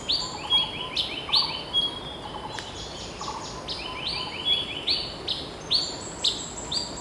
水上, TaoMi Li, Puli Township - Birds singing
Birds singing, face the woods
Zoom H2n MS+ XY